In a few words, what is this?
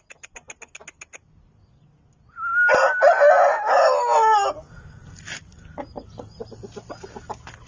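rooster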